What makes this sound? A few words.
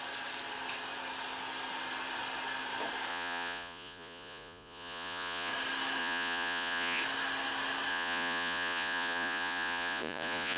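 hair dryer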